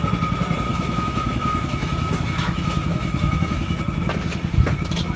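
A small engine running steadily at idle, with a steady faint whine above it and a few sharp clicks near the end.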